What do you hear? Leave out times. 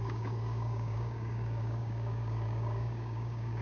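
Diesel engines of a JCB backhoe loader and a Mahindra tractor running steadily, a continuous low engine hum, while the backhoe loads mud into the tractor's trolley.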